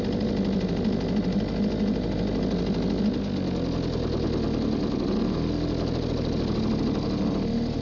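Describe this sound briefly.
Sea-Pro T3S two-stroke outboard motor running on its first start after winter storage.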